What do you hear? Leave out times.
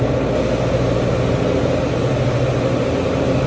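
Steady low mechanical hum of background equipment in a commercial kitchen.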